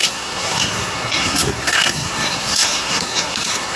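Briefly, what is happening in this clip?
Steel brick trowel working mortar and bricks as a wall is laid: a few sharp taps and several short scrapes.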